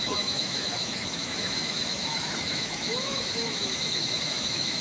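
Insects droning steadily in a single high, shrill tone.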